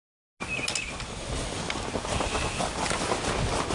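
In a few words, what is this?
gunshot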